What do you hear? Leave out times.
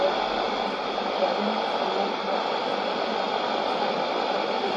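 Sony ICF-2001D shortwave receiver tuned to 11530 kHz AM, giving a steady hiss of static and noise, with any signal weak under it.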